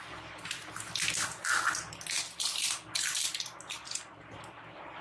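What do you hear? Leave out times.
Masking tape being peeled off the border of a paper sheet.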